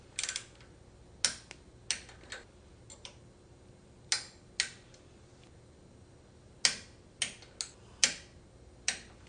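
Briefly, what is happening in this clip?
Torque wrench and socket on the cylinder head bolts of a Briggs & Stratton riding mower engine: about twenty sharp metallic clicks, spaced unevenly, as the bolts are brought to 150 inch-pounds in an alternating pattern.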